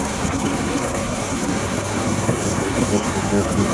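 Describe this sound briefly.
Ultrasonic cleaning tank running with a probe in the water.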